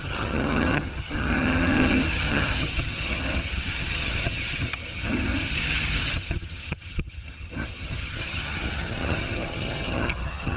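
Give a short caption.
Motocross dirt bike engine revving hard and rising and falling in pitch through the gears as it races around the track, with brief throttle cuts every so often.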